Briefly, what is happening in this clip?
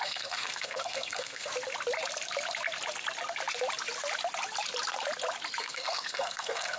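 Water trickling and splashing steadily, without pause.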